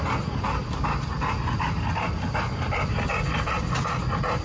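A large brown bully-type dog panting hard with its mouth open, quick even breaths at about four a second.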